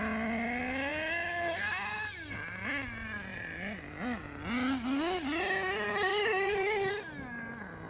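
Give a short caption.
Radio-controlled off-road monster truck's small nitro engine revving up and down as it drives and jumps, its high pitch rising and falling over and over with the throttle.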